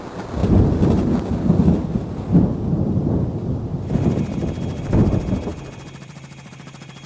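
Thunder rumbling and crackling in loud, irregular peals. About five and a half seconds in it gives way to a quieter, steady low hum.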